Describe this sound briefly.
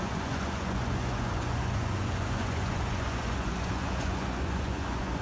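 Road traffic on a flooded road: engines running and tyres churning through standing water. Vehicle horns honk.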